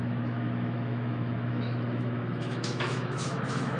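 Elevator car in motion, its drive giving a steady electric hum heard from inside the car, with a few short clicks near the end.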